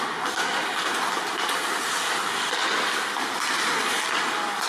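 Ice hockey play: skate blades scraping the ice under a steady rink hiss, with sharp clacks of sticks and puck about once a second, one of the loudest near the end.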